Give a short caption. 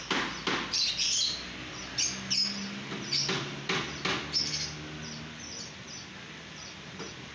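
Lutino peach-faced lovebirds calling.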